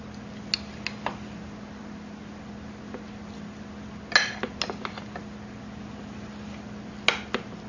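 Metal spoon clinking and scraping against ceramic bowls as rice is scooped into a bowl of soup and stirred in: scattered light clinks, with the loudest cluster about four seconds in, over a steady low hum.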